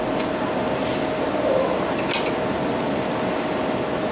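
Two small sharp clicks, about a quarter of a second apart, a little past two seconds in, over a steady background hiss with a faint steady hum.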